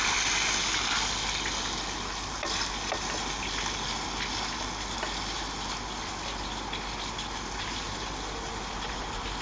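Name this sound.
garden hose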